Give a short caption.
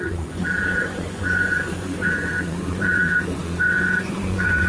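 Komatsu WA320 wheel loader's diesel engine running.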